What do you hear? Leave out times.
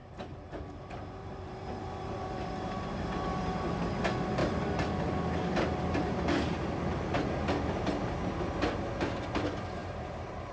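TasRail diesel-electric locomotives 2010 and 2011 running light engine past at close range: the engine sound builds.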